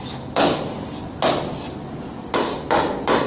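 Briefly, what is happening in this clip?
Pen tip on the glass of an interactive touchscreen board while letters are written.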